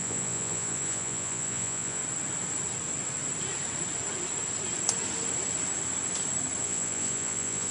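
Steady high-pitched insect drone, with a single sharp click about four and a half seconds in.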